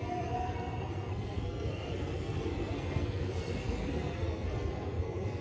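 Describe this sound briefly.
Metro X'Trapolis electric train running on the rails.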